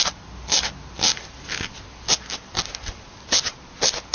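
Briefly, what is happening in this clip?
Felting needle stabbing repeatedly into a ball of wool held over a burlap pad.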